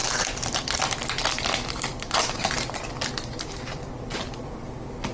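Plastic wrapper of a 2006 Topps Opening Day baseball card pack crinkling as it is torn open and handled. The dense crackling lasts about three seconds, then thins to a few scattered crinkles.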